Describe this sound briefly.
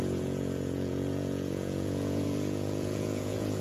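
Motorcycle engine running steadily under way.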